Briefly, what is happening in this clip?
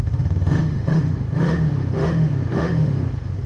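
Suzuki Raider Fi 150's single-cylinder engine breathing through an aftermarket black Indo exhaust can, idling steadily.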